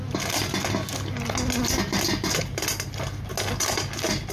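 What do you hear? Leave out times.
A dog eating dry kibble from a stainless steel bowl: rapid, irregular crunching as it chews, with kibble and its muzzle clinking against the metal bowl.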